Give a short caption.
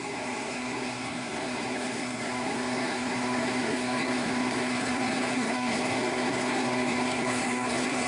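Electric meat-and-bone band saw running with a steady hum and whine while its blade cuts through a whole fish.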